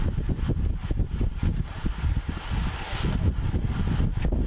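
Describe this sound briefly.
Wind buffeting the microphone of an onboard camera on a moving racing bike: a loud, unsteady low rumble.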